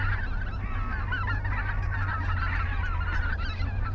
Geese.Distant river and road traffic.
Soundfield Microphone, Stereo decode.
Gelderland, Nederland, 8 January